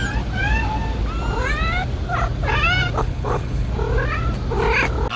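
Young kitten mewing: a string of short, high-pitched mews, repeated about every half second to a second, over a low steady hum, cut off shortly before the end.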